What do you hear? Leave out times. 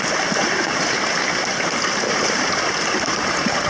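Steady rain and shallow water trickling over stones, with scattered light clicks and taps.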